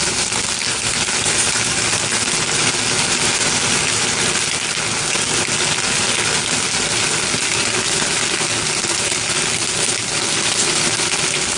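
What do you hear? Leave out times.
Chicken pieces sizzling on a wire grill over a charcoal fire, a steady hiss with many small pops and crackles.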